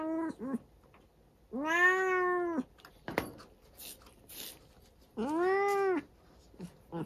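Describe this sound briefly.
A cat meowing over and over.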